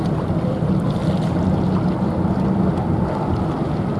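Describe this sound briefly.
Steady low drone of a small coastal cargo ship's diesel engine as it passes under way, with water wash and wind on the microphone.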